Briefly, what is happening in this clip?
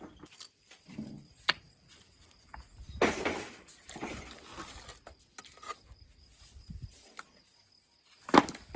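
Mason's hammer striking stone as building stones are shaped by hand.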